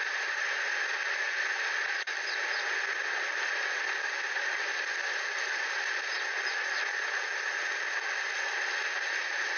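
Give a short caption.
A loud, steady hiss with no bass, played back through a screen's speaker. It starts a moment in and holds unchanged throughout.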